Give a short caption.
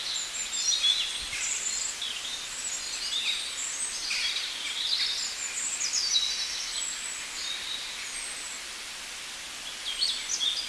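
Birds chirping and twittering faintly in short, irregular runs of high, quick chirps over a low steady hiss.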